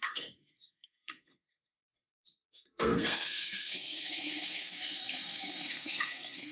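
A few light clicks and knocks, then a shower is turned on a little over two and a half seconds in: water sprays steadily from a handheld shower head onto the tiles of the shower stall.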